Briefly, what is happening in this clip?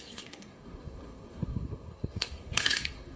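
Toy train engines pushed by hand along wooden railway track: wheels rumbling and knocking over the track.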